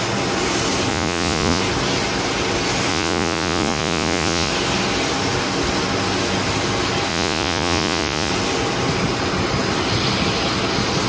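Steady rushing kitchen noise with a faint low hum, and a few soft scrapes as a silicone spatula stirs thick mushroom curry in a nonstick frying pan.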